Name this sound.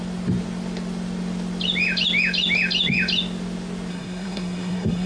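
bird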